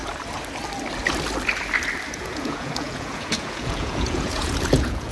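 Kayak paddles dipping into calm water, with small splashes and drips and a single knock about four and a half seconds in. Wind rumbles on the microphone underneath.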